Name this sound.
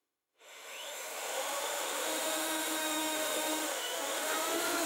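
electric drill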